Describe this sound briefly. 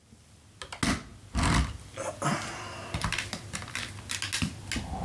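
Bare feet stepping onto and shifting on a flat bathroom scale on a hard floor.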